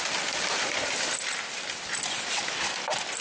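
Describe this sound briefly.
Wind buffeting the microphone in gusts.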